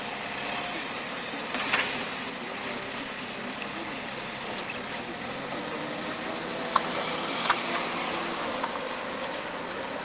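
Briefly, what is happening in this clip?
Wheeled backhoe loader's diesel engine running steadily while it tips asphalt from its front bucket and drives off.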